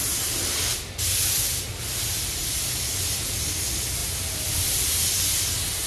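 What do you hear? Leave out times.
Compressed-air spray gun hissing steadily as a coat of filler primer is sprayed onto a car body panel.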